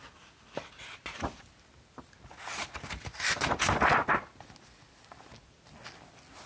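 Pages of a hardcover picture book being handled and turned, with a few light paper clicks at first and then a quick flurry of rustling paper as the pages are flipped through, loudest around the middle.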